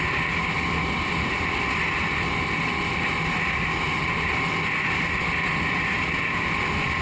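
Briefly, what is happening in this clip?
The motor of a rigid inflatable boat running steadily at low speed, an even hum with a constant pitch, with wind buffeting the microphone.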